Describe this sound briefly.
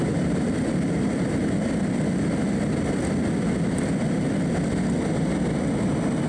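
Jet airliner engines at takeoff power, heard from inside the cabin over the wing during the takeoff roll: a loud, steady rush with a faint high whine.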